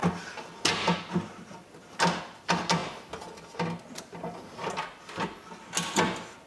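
Plastic door vapor barrier sheet crinkling and rustling as it is handled and laid back against the door, in an irregular string of sharp crackles.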